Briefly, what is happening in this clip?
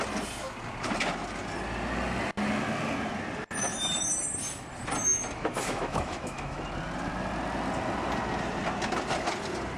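2001 Peterbilt garbage truck with an Amrep automated side-loader: its diesel engine runs and revs up and down as the hydraulic arm grabs, lifts and empties a cart.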